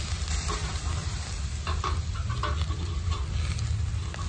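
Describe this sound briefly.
Lamb liver, heart and kidney kebabs sizzling on a grill grate over charcoal, with several sharp clicks of the metal skewers knocking against the grate as they are turned.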